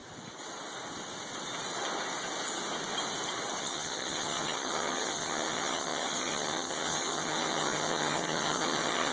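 Heavy rain pouring down onto a gravel yard and garden plants: a dense, steady hiss that swells louder over the first two seconds and then holds.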